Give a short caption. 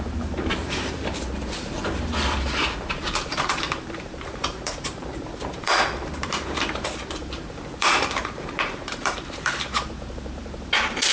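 Hands handling a cardboard smartphone box on a wooden surface: irregular clicks, taps and knocks as the box is moved and its lid lifted off, with light cardboard rustling between them.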